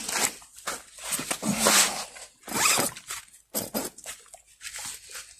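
A series of about a dozen short, irregular rasping scrapes, some brief and some drawn out over a fraction of a second.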